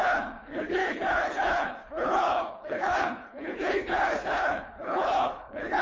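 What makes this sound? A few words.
crowd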